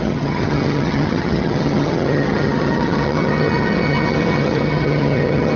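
Whitewater rapids rushing steadily around a kayak, picked up close by a camera on the boat.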